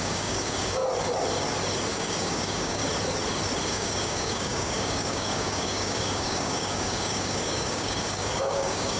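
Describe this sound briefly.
Night-time chorus of crickets: a steady, high, finely pulsing trill. About five brief lower-pitched calls from another animal stand out at irregular intervals.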